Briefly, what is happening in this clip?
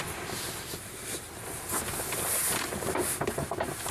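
Rustling of blankets and bedding with scattered knocks and bumps as someone settles into bed in a van.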